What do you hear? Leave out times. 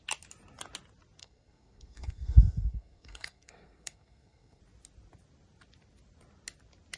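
Small irregular clicks and scrapes of a thin metal tool prying at the hard plastic parts of a spray bottle's trigger pump head, its cap and trigger lever.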